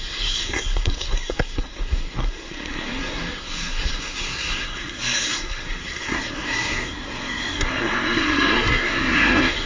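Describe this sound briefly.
KTM 250 SX two-stroke dirt bike engine revving up and down under racing throttle, its pitch rising and falling in repeated surges, with sharp knocks and clatter now and then.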